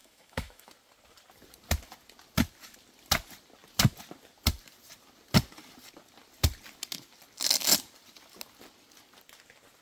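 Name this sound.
knocking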